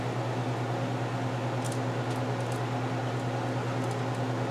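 Steady low mechanical hum, like a running fan or appliance motor, unchanging throughout, with a few faint light ticks about one and a half to two and a half seconds in and again near the end.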